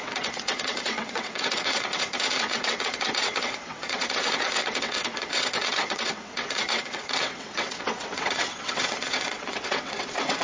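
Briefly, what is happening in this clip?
Hamster gnawing on the metal bars of its wire cage.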